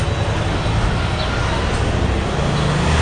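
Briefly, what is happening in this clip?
A vehicle engine running with a steady low rumble.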